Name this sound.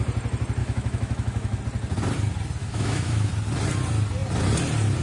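motorcycle engine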